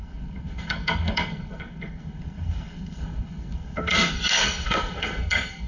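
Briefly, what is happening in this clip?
Metal hand tools clinking on a ball joint.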